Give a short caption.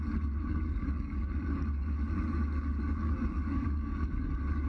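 Wind rushing over a bicycle-mounted action camera on a fast road descent: a loud, steady, low rumble that does not let up, with faint steady tones above it.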